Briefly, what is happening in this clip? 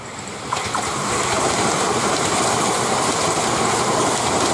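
Auckland AM class electric multiple unit passing.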